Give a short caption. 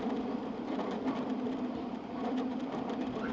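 Running sound of a Nagoya Municipal Subway 5050 series train on the move.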